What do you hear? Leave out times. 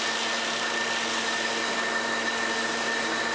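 ALTEC PVN 20/6 monoblock rotary filler and roll-on capper running steadily, filling glass spirits bottles.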